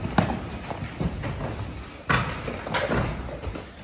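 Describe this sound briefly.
Irregular footsteps crunching and knocking over loose limestone rubble.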